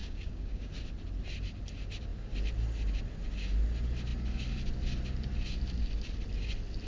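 Riding noise from a camera on a moving bicycle: wind rumbling on the microphone, with scattered clicks and rattles from the bike on the road. A car engine hums past about halfway through.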